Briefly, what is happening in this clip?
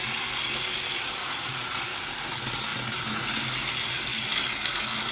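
Battery-powered plastic toy train running on its track: its small motor and plastic gears whirring and rattling steadily.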